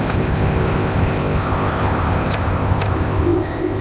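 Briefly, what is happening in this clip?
Steady city traffic ambience: a low rumble with hiss from passing road traffic.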